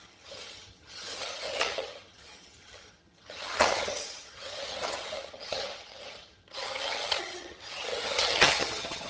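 A small 1-pound combat robot's drive motors and wheels scurrying across a wood floor in several short bursts, with a couple of light knocks.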